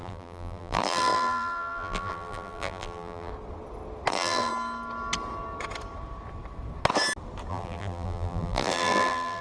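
Gunshots striking a C-zone steel target, four hits a few seconds apart, each followed by the steel plate ringing and fading over about a second.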